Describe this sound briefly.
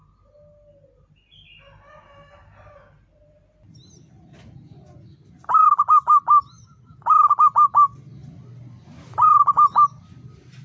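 Caged zebra doves (perkutut) cooing.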